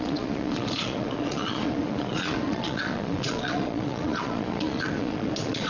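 Mouth sounds of someone eating a freezer ice pop: irregular small clicks and smacks of chewing and sucking on the ice, over a steady low hum.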